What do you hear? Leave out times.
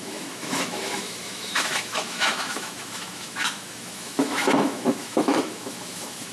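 Liquid heating in a glass pot, faint and irregular: scattered pops and ticks as bubbles form and burst.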